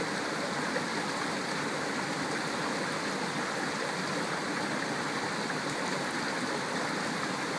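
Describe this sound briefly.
Shallow rocky stream rushing steadily over stones, a constant, even water noise.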